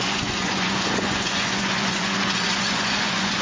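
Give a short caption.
JCB Fastrac tractor's engine running steadily at a constant pitch while it pulls a reversible plough through stubble.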